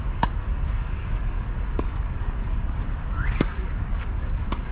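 Tennis rally: sharp pops of the ball off rackets and the court, four in all about one and a half seconds apart, over a steady low rumble.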